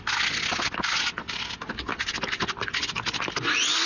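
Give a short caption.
A stiff plastic scrub brush rubbing back and forth over chainsaw housing parts in soapy water, in quick irregular strokes.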